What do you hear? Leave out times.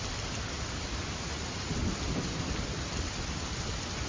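Steady heavy rain falling.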